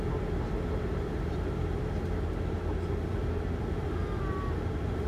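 Bombardier Q400's Pratt & Whitney PW150A turboprop and six-bladed propeller droning steadily in flight, heard from inside the cabin beside the engine: a loud, even, deep hum.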